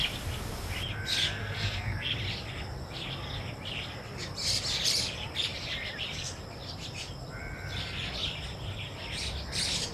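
Outdoor birds chirping in short, repeated calls over a low background rumble, with a faint steady high tone underneath.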